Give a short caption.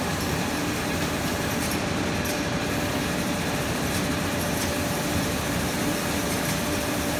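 Automated production-line machinery running steadily: a dense, continuous mechanical noise with a few steady held tones through it.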